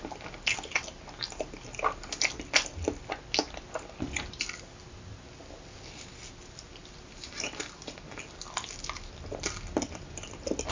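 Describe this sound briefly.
Close-miked biting and chewing of a soft sponge roll cake, with many sharp, wet mouth clicks.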